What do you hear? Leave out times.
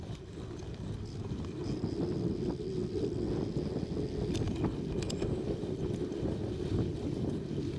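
Mountain bike rolling fast down a dirt forest trail.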